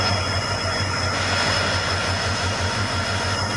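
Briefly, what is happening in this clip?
Diesel freight locomotives running and freight wagons rolling past, the wheels clattering over the rail joints.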